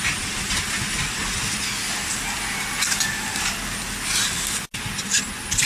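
Hands handling leaves on a styrofoam sheet: a few light taps and rustles, about 3 seconds in and again near the end, over a steady low background rumble with a faint hum.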